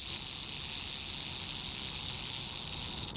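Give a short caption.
Tiger rattlesnake rattling its tail in a steady high buzz.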